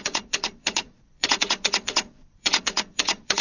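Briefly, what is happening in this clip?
Typewriter keys clacking in quick runs of strokes, with short pauses between the runs, as text is typed out.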